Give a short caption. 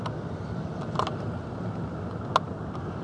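A steady low engine rumble, like an idling vehicle.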